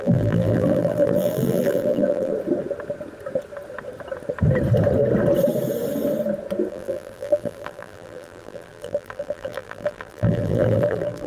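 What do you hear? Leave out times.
Scuba diver's regulator breathing heard underwater.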